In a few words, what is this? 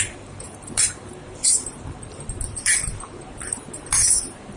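fork on plate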